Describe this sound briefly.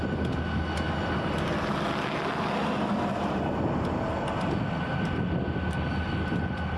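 Freight train rolling past: a steady low diesel rumble with a steady high whine over it, and many sharp clicks of wheels over rail joints.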